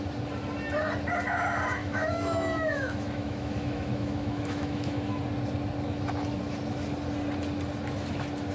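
A rooster crows once, starting about half a second in and lasting around two seconds, its pitch falling at the end. A steady low hum runs underneath, and a sharp click comes near the end.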